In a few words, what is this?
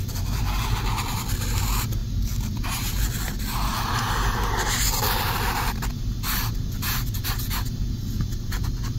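pen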